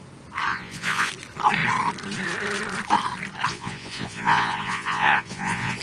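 Walkers (zombies) growling and snarling, a string of short rasping snarls with pauses between.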